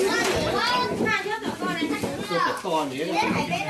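People talking, with a young child's high voice among them.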